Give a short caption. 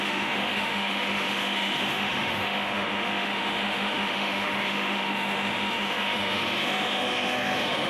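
Aquarium filter pump running with a steady hum, its return water splashing and trickling into the tank surface.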